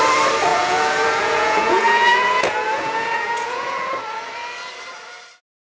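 Formula One car's engine accelerating away from a pit stop, its pitch climbing with a quick drop at each upshift. It fades as it pulls away, then cuts off a little before the end.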